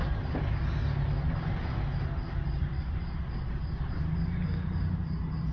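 A steady low rumble, with crickets chirping in an even rhythm in the background.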